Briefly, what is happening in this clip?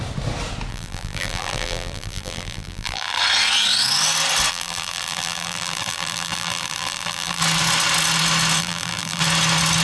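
Some rustling of handling and a single knock.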